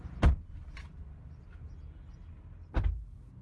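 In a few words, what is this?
bleep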